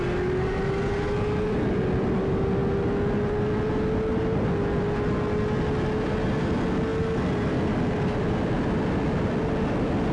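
Heavy wind noise on a helmet camera at high speed, with a 1000 cc sportbike engine under full throttle during a rolling acceleration run. The engine note rises slowly for about the first seven seconds, then holds steady.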